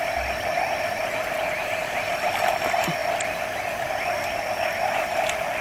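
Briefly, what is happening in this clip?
Steady chorus of many frogs calling at the pond at night, a dense overlapping trilling.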